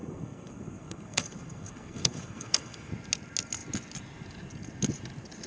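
Irregular metallic clicks and clinks of fishing pliers working a topwater lure's hooks free from a speckled trout's mouth, over a low steady rumble.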